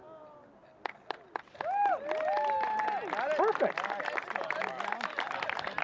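A small group cheering and whooping, with scattered clapping, from about two seconds in, after a few sharp clicks about a second in.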